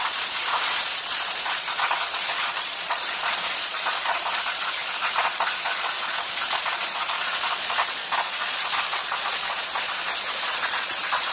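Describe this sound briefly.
Steady rain falling on plant leaves at night, a constant hiss with a dense patter of drops.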